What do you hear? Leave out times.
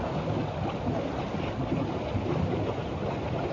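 Running water rushing steadily, like a stream or a channel.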